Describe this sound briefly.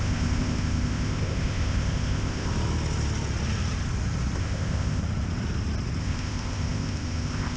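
Motorcycle engine running as the bike rolls along at walking pace, a steady low rumble heard from the rider's seat.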